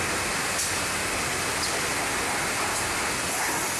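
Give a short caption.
Wrap-around case packer running: a steady, dense mechanical noise with faint clicks now and then.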